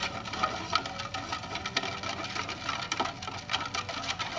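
Thin rod stirring ammonium chloride into water in a foam cup, with quick irregular clicks and light scraping as it knocks against the cup wall while the solid dissolves.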